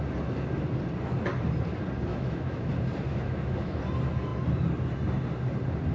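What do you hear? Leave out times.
New York City subway N train running at speed, heard from on board: a steady, loud rumble of wheels on the track.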